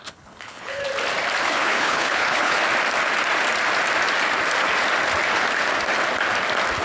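Audience applauding: the clapping swells in about a second in and then holds steady.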